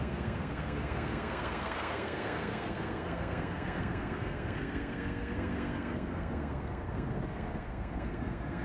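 A moving road vehicle heard from inside, engine and tyre noise with wind rushing past an open window, loud and steady.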